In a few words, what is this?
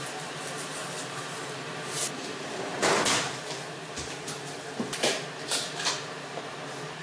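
kitchen knife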